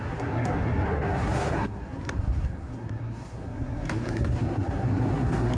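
Street background noise: a steady rumble of traffic that drops abruptly about one and a half seconds in and builds again toward the end, with a few faint clicks.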